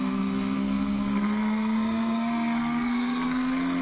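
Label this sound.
motorcycle engine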